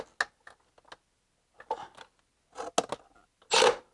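Socket wrench being fitted and worked on the 13 mm nut of an alternator's power-cable terminal: a few scattered clicks and knocks, with a louder knock near the end.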